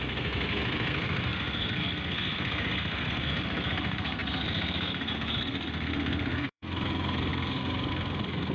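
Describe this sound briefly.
Auto-rickshaw engine running steadily as the three-wheeler drives along, heard from inside the passenger cabin.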